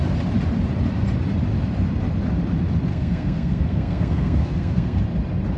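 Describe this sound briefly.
Freight train cars, mostly covered hoppers, rolling steadily past: a continuous low rumble of steel wheels on rail with scattered sharp clicks and clanks.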